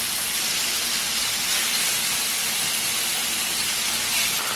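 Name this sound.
frying meat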